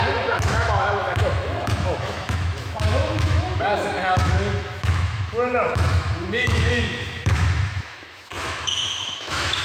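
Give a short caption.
A basketball dribbled on a court.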